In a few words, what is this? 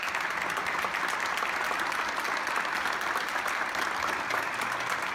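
applause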